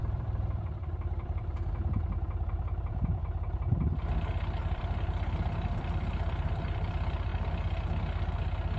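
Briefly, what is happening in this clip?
Tractor diesel engine idling steadily behind a rear-mounted forestry winch, with a few brief knocks.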